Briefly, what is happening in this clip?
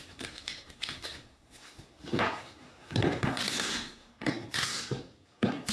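Irregular scraping and clicking of hand tile-setting: tiles being pressed into thinset mortar and fitted with plastic leveling clips.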